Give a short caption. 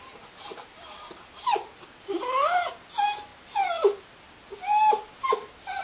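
Cairn terrier whining.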